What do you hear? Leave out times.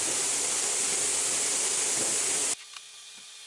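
Lardons sizzling loudly and steadily in a frying pan.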